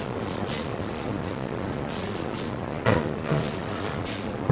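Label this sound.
machine hum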